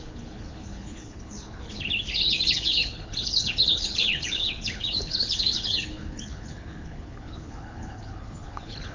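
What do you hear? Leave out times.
Bico-de-pimenta (black-throated grosbeak) singing.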